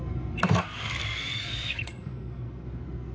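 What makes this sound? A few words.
power drill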